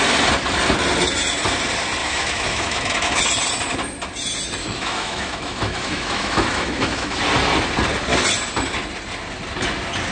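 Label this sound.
freight train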